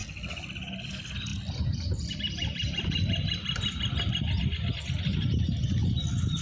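Fishing reel's drag buzzing in fast clicks as a big fish pulls line off, once briefly and then again for several seconds, with low rumble from wind and handling of the rod underneath.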